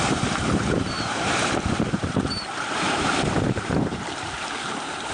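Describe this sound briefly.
Water rushing and splashing along the hull and leeboard of a hoogaars, a traditional Dutch flat-bottomed sailing boat, under way in choppy water, with wind buffeting the microphone.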